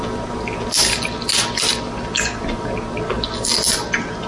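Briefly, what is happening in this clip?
Shells of whole cooked shrimp cracking and crackling as they are peeled by hand: faint, irregular sharp clicks and snaps.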